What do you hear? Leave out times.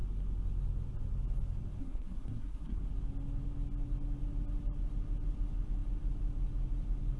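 Jeep Grand Cherokee engine idling, heard from inside the cabin.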